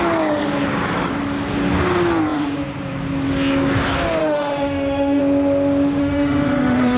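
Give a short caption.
A mixed field of GT and touring race cars passing one after another under hard acceleration, about eight or nine in turn. Each engine note steps through gear changes and drops in pitch as the car goes by.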